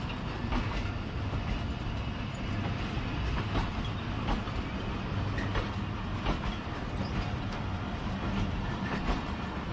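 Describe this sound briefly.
Pakistan Railways passenger coaches rolling past a platform, their wheels clattering over the rail joints with frequent clicks and knocks.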